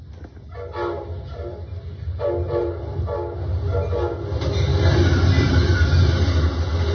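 Amtrak diesel passenger locomotive sounding its horn in several blasts as it approaches, the first one long. Then a loud, steady rumble of the engine and wheels as the train passes close by.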